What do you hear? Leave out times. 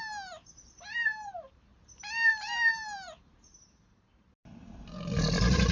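A low, steady underwater rumble, cut off by a series of domestic cats meowing: about nine short meows, each falling in pitch, in small groups.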